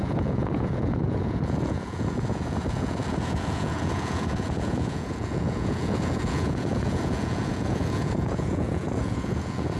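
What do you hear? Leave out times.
Honda motorcycle under way on a road.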